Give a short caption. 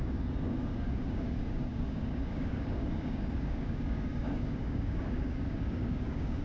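SRT Red Line electric commuter train running, heard from inside the carriage.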